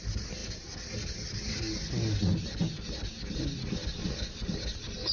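Plane blade being rubbed back and forth on a wet waterstone: a steady gritty scraping of steel on stone that stops shortly before the end.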